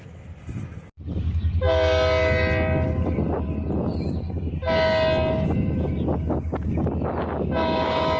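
Union Pacific diesel freight locomotive's air horn sounding three blasts, long, short, then long, over the steady low rumble of the locomotive. The rumble comes in abruptly just before the first blast.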